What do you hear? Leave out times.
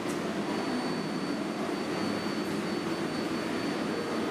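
R188 subway train standing at the platform, its onboard equipment giving a steady drone with a thin, constant high whine.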